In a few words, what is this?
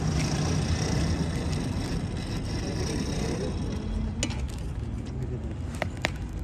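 street traffic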